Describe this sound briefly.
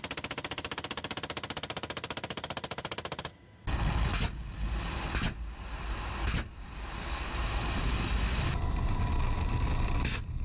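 Belt-fed heavy machine gun fired from a helicopter door in long, rapid bursts with short pauses between them.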